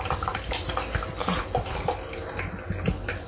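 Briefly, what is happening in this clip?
Wooden spatula scraping and pressing cooked vegetables in a fine stainless-steel mesh sieve as braising broth trickles through into the pot below: a run of small irregular scrapes and clicks with liquid dripping.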